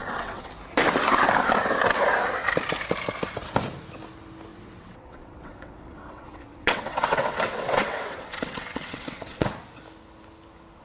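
Skateboard wheels rolling over concrete with sharp clacks of the board, in two runs that each start suddenly. A single knock comes near the end, as the skater bails.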